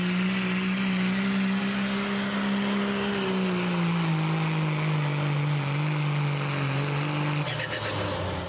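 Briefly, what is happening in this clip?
Turbocharged diesel pickup engine running flat out while pulling a weight-transfer sled, one heavy steady drone.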